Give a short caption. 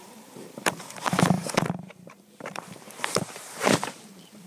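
A phone handled and rubbed close to its microphone: rustling and scraping with irregular sharp knocks and a few dull thumps.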